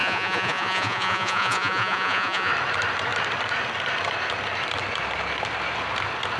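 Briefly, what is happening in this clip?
Model train running along the layout track: a steady rolling noise with many quick, irregular clicks of the coach wheels over the rail joints.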